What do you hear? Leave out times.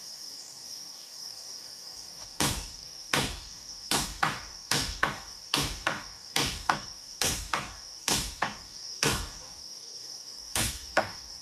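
Steady high-pitched insect chirring.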